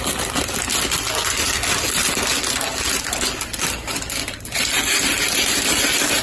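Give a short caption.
Plastic instant-noodle wrapper crinkling and rustling as hands open an Indomie packet and pull out and tear at its small seasoning sachets.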